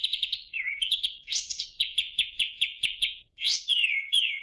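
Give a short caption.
Olive-winged bulbul (kapas tembak) singing.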